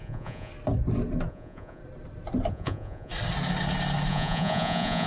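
Cordless DeWalt drill driving a screw: the motor runs steadily for about two seconds, its pitch rising slightly near the end, then cuts off suddenly. Before it, a few light clicks and knocks.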